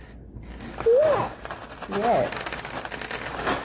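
Plastic bag of pony beads crinkling as the beads are tipped and shaken out of it, a rustle lasting about three seconds. Two short vocal sounds come about one and two seconds in.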